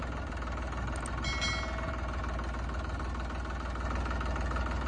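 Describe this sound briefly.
Tractor engine running steadily.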